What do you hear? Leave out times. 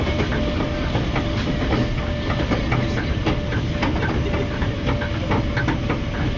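Ezh3 metro train running at speed, heard from inside the car.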